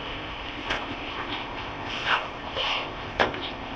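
Metal spatula scraping and stirring a thick spice paste around an aluminium kadai, in a few rasping strokes with a sharp clink near the end.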